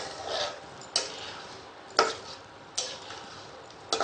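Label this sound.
stirring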